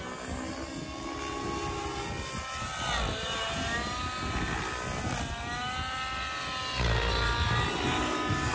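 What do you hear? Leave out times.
Gaui NX7 nitro RC helicopter flying 3D aerobatics.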